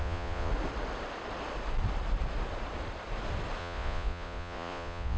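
Wind buffeting the microphone in uneven gusts over the steady wash of ocean surf.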